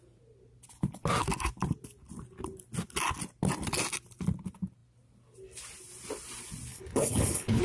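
Handling noise from a phone being picked up, moved and propped up: a run of rubbing, crackling and knocks on the microphone, a steady hiss for about a second and a half, then more knocks just before the end.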